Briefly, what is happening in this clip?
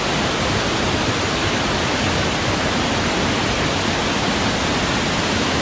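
Rocky river cascade with the water high and flowing strongly: a steady, dense rush of white water pouring over rock ledges.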